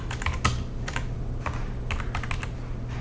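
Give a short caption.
Computer keyboard typing: about a dozen short key clicks in uneven bursts as a web address is entered, over a faint steady low hum.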